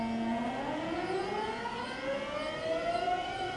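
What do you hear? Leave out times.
JR East 209-1000 series electric train's GTO-VVVF inverter whine as it pulls away under power.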